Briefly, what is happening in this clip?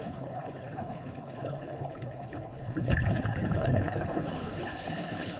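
Scuba breathing heard underwater through a diver's regulator: a hiss on each inhale and a bubbling rumble of exhaled air on each exhale, over a few slow breaths.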